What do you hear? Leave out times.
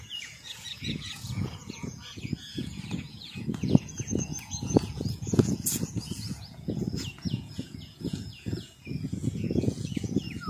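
Small birds calling outdoors.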